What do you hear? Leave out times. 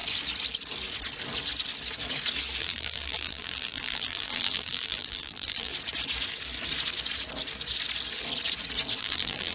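Dense, continuous high-pitched chittering of many bats, a steady mass of tiny rapid squeaks and clicks with no let-up.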